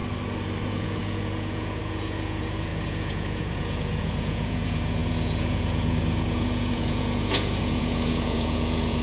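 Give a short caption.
Engine of a Steiner tractor mowing with a front-mounted mower deck, running steadily.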